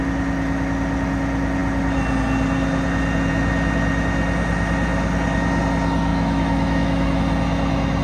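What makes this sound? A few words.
truck engine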